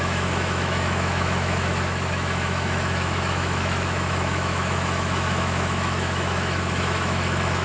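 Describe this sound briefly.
Tractor engine idling steadily, with a constant low drone and no change in speed.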